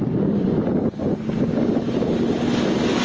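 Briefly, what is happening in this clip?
Peugeot 106 XSi's four-cylinder petrol engine driven hard, the revs climbing and falling again and again as it works through a course of tight turns.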